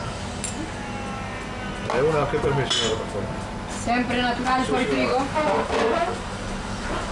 Corso Roma, Serra De Conti AN, Italia - campari at caffé italia
ambience of the wooden walls small bar, people ordering some campari drinks, radio and refrigeration fans on the background.
(xy: Sony PCM-D100)
Serra De Conti AN, Italy